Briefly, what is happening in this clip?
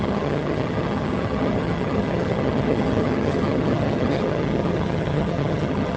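Boeing 737 turbofan engine being turned over by its pneumatic air starter during a normal start.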